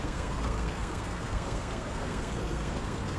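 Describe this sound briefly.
Steady rain, a dense even hiss with a low rumble.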